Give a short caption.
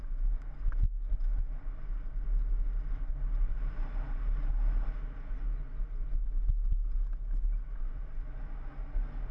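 Downhill mountain bike descending a dirt trail, heard from a helmet-mounted camera: wind buffets the microphone in a heavy low rumble, tyres rush over the dirt, and the bike rattles with scattered sharp clacks over bumps.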